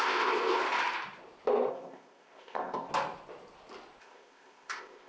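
Handling at a red plastic bucket: a loud scraping rush lasting about a second near the start, then a handful of sharp knocks and clatters.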